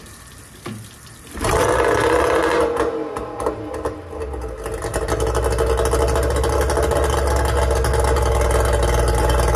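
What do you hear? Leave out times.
Yamaha 30D three-cylinder two-stroke outboard started by hand.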